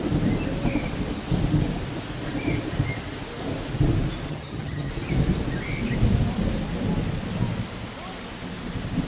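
Steady rain with a low rolling thunder rumble that swells and fades several times and dies away towards the end, and a few faint bird chirps above it.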